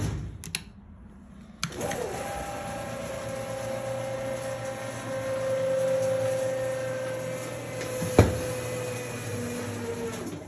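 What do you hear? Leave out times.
Plastic bags of diapers crinkling and thumping as they are loaded into a trash compactor.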